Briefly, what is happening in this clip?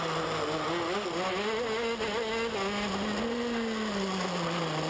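KZ2 shifter kart's 125 cc single-cylinder two-stroke engine at racing speed, heard on board: the revs climb hard on the straights and drop back for the corners, over and over through the lap.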